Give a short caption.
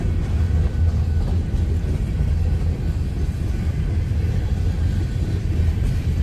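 Empty coal gondola cars of a freight train rolling past close by: a steady rumble of steel wheels on the rails, with a few faint clicks.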